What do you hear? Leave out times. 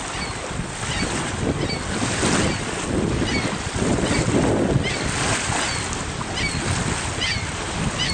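Wind buffeting the microphone over surf, swelling and easing in gusts.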